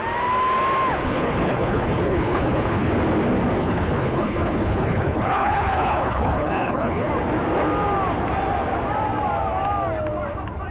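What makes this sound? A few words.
race car engine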